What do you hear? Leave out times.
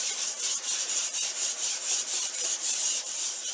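Quadruped robot dog moving on its legs: a steady rasping whir from its leg servos, broken by many quick ticks.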